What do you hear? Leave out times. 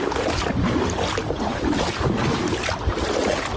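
Outdoor wind-and-water ambience over floodwater: a steady wash of noise with frequent short crackles throughout.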